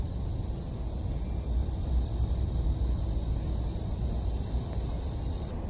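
Insects singing in a steady, high-pitched continuous chorus over a low rumble; the insect sound cuts off suddenly near the end.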